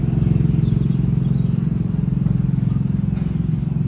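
Steady low machine hum.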